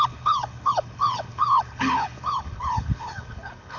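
A five-week-old Labrador Retriever puppy whimpering: a run of about ten short, high whining cries, each rising then dropping in pitch, roughly three a second, growing fainter toward the end.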